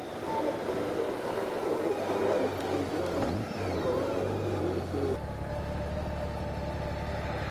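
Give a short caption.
Ride noise from a Honda Gold Wing 1800 motorcycle on the move: a steady mix of engine and rushing wind.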